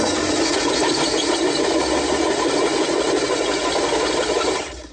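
Cordless drill boring through a truck's steel frame rail under heavy pressure, levered in with a 2x4, running steadily with a grinding bite and stopping about five seconds in.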